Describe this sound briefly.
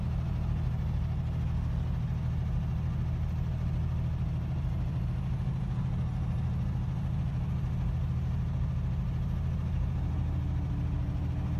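Semi-truck's diesel engine and road noise heard from inside the cab while cruising on the highway: a loud, steady low drone.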